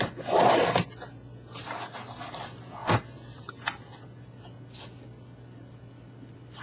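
A paper trimmer's scoring blade scraped twice along a sheet of cardstock, scoring a fold line. The sheet then rustles as it is slid into a new position, and there is one sharp click.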